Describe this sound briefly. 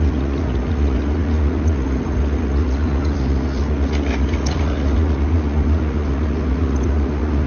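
Steady low hum with faint, scattered clicks and mouth noises of a person chewing food.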